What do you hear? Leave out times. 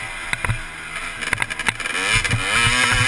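Motocross dirt bike engine revving up and down through the gears while riding a track.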